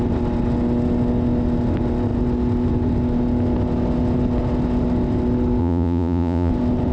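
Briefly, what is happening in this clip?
Motorcycle engine running at a steady cruising pitch.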